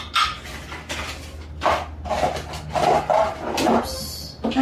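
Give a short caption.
Small Le Creuset stoneware heart-shaped plates clinking and knocking against each other as a stack of them is sorted and set down on a table, with repeated irregular clinks.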